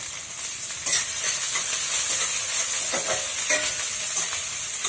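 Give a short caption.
Chopped onion and ginger frying in hot oil in a kadai.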